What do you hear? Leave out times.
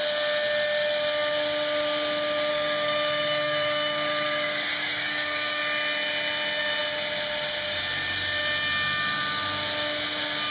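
CNC router spindle milling a relief into a wooden door panel: a steady whine from the spindle over the continuous noise of the bit cutting the wood.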